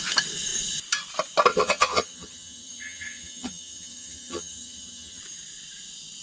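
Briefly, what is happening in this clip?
Steady high-pitched chorus of crickets and other insects.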